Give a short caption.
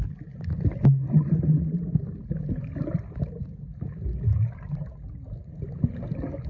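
Muffled underwater water noise: a steady low rumble with gurgling.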